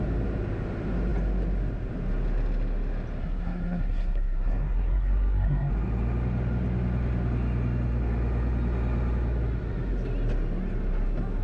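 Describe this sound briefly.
Mercedes-Benz Unimog U1400's six-cylinder diesel engine working under load while the truck pushes snow with its front plow, the engine note stepping up and down a few times as the load changes.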